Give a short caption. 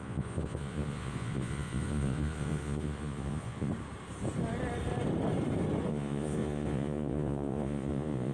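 Wind rushing and buffeting over the phone's microphone on a moving motorcycle, with the motorcycle's engine and road noise underneath.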